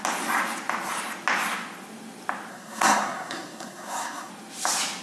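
Chalk writing on a blackboard: a dozen or so short, irregular scratches and taps as letters are formed, the loudest about halfway through.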